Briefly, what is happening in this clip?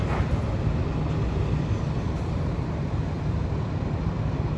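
Tractor-trailer's diesel engine running with a steady low rumble as the rig backs up.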